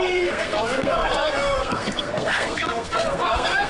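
Men's voices calling out on a basketball court, with a basketball being dribbled: several short, irregular thuds under the talk.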